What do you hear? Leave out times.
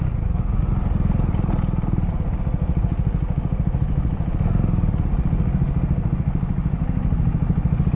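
KTM Duke 250's single-cylinder engine running through an aftermarket exhaust, heard from the rider's seat while riding in traffic. It revs up through a gear.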